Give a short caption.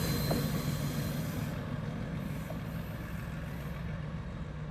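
Baltimore & Ohio SW1 switcher's six-cylinder EMD 567-C diesel engine running with wheel-on-rail rumble as the locomotive and its cars go past and draw away.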